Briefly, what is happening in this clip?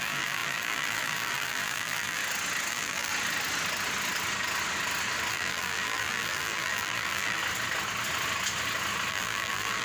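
A Maxxi Bimo 102 SS combine harvester's engine running steadily at idle.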